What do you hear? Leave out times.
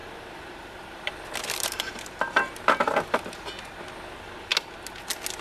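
Plastic bag rustling and crinkling in several bursts as things are handled inside it, over a steady low background hum.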